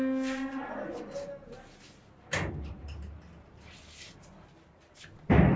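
A bang on a large sheet-metal gate about two seconds in, then a louder, longer clattering bang near the end. A voice calls out in a long held note at the start.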